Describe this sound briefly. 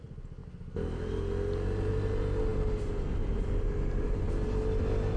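Vespa GTS 125 scooter's single-cylinder four-stroke engine running on the move, heard from the rider's seat.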